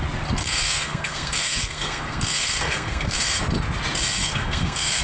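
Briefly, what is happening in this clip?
Manual chain block (chain hoist) being worked by hand.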